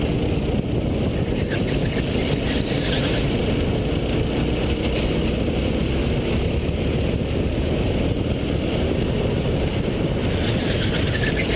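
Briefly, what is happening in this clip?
Racing kart engine heard onboard, running at speed throughout, its pitch rising and falling as the kart slows for corners and accelerates out of them.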